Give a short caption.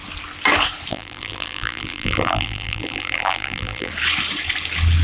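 Spatula stirring potatoes and cut long beans frying in a nonstick wok, with irregular scrapes and knocks against the pan over a low sizzle.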